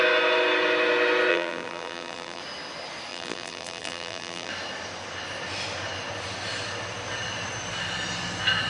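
Diesel locomotive air horn of an approaching MARC commuter train sounds one chord of several tones for about a second and a half. It is followed by the steady rumble of the train, with the locomotive's low engine hum growing near the end.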